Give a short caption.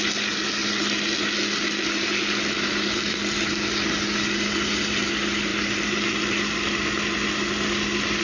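Chopped onion and garlic sizzling as they sauté in hot oil in a clay pot.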